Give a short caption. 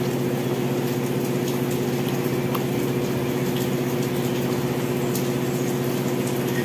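Steady low electrical hum made of several even, unchanging tones.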